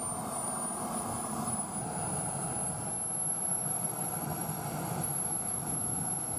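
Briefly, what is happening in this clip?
Small model jet turbine engine running.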